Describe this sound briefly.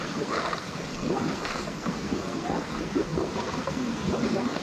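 Pond water splashing and bubbling steadily where fresh water wells up into the pond, with a light breeze.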